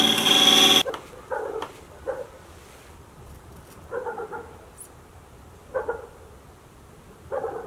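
Wood lathe running with a turning tool cutting, cut off about a second in. Then a dog barks in a string of short, separate barks, about seven in all.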